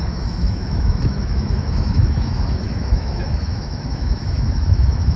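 Wind rumbling on the microphone, rising and falling, with a faint steady high-pitched drone underneath.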